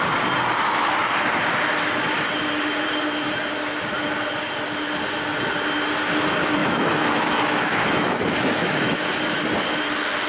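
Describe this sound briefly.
Airbus A330-300's Rolls-Royce Trent 700 jet engines as the airliner touches down and rolls out: a steady roar with a held whine through it, swelling and easing a few times.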